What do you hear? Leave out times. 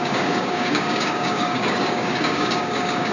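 Ricoh C751EX colour production printer running continuously through a multi-sheet print job, feeding 12x18 sheets one after another. A steady mechanical whir carries a constant whine.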